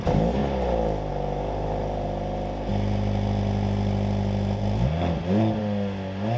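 The 2023 Mercedes-AMG C43's 2.0-litre turbocharged inline-four starts up through its quad exhaust. It flares briefly on start-up, then settles into a steady idle. In the last two seconds it gets a few quick revs.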